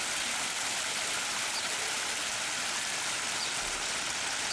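Small garden waterfall spilling over rocks into a pond: a steady rush of splashing water.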